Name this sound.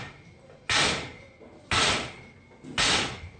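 knock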